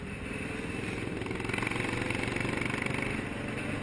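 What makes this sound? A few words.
motorcycle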